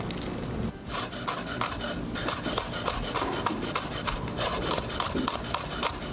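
Fingers rubbing the papery skin off a garlic clove, then a chef's knife slicing the clove thin on a wooden cutting board, in a fast, even run of knife taps on the board, about five a second.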